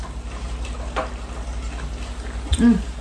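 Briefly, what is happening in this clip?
A person eating hot chicken wings: faint chewing and mouth clicks.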